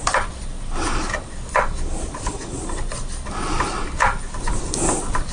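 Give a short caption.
Phillips screwdriver turning a screw in a Dyson V10's plastic handle housing: quiet scraping of the tip in the screw head with scattered clicks.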